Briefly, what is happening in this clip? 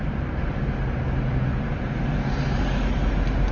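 Steady low hum of a car waiting in traffic, heard from inside the cabin, with other cars passing by a few times.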